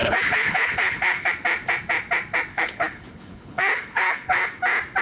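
Hand-blown duck call giving a fast, loud series of quacks, about five a second, in two runs with a short break about two and a half seconds in, calling to ducks overhead.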